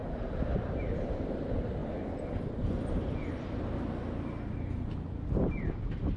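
Wind rumbling on the microphone over steady outdoor street noise, with faint short high chirps every couple of seconds and a couple of brief knocks near the end.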